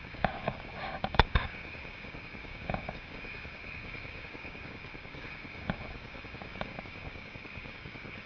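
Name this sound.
ambient noise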